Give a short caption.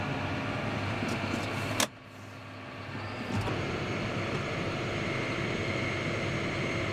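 John Deere tractor's diesel engine running steadily under way, heard from inside the cab.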